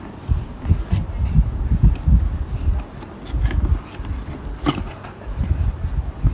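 A cardboard gift box being handled and opened by hand: a run of dull, low thumps and knocks as the lid flaps are worked, with one sharp click about five seconds in.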